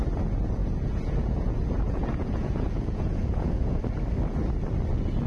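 Steady low rush of wind buffeting the microphone on a moving motorcycle.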